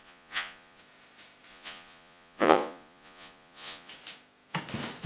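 Metal hand tools, a torque wrench and spark plug socket, clinking and knocking as they are handled and set down: a few light clicks, a louder clatter a little past halfway, and a quick run of knocks near the end.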